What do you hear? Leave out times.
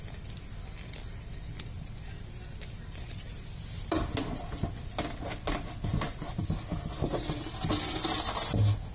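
Handling noise from faux fur being worked around a lampshade.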